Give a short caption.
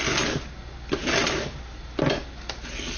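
Hand mixer's beaters, switched off, being pushed by hand through flour and cake batter, scraping and knocking against the bowl in several short, irregular bursts.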